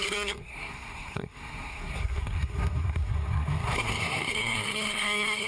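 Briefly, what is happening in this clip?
Jump plane's propeller-engine drone and wind rushing through the open door.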